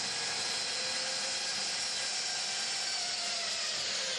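Zipline trolley pulleys running along a steel cable, a steady whirring hiss with a faint whine that drops slightly in pitch near the end as the rider slows on the approach to the platform.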